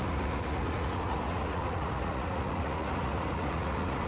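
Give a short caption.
Diesel engine of heavy earthmoving equipment running.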